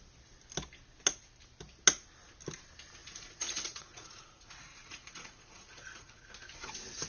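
Scattered small clicks and taps of hands handling wires and a screwdriver inside a plastic fence energizer case, with the sharpest click a little over one and a half seconds in and light rustling later.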